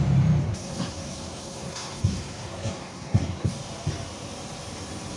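Computerised wheel balancing machine spinning a 17-inch alloy wheel and tyre under its lowered hood: a steady whirring hiss, with a few short knocks and clatters.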